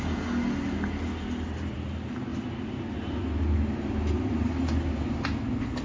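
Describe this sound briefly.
Steady low rumble of busy street traffic.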